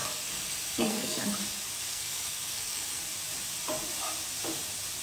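Pancetta frying in a pan: a steady sizzle, with a few short clatters over it about half a second in and again around three and a half seconds in.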